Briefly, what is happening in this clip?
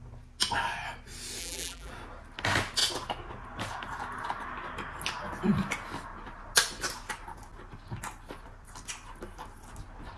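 Close-up eating sounds of a person eating slimy okra soup and fufu by hand: scattered wet mouth clicks and smacks, chewing and finger sucking.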